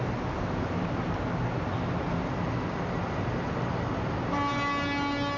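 Semi trucks running through a steady noisy din, then near the end a truck's air horn sounds one long steady blast.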